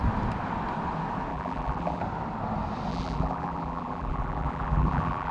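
Outdoor wind rumble on the microphone mixed with traffic noise from a car crossing a road bridge.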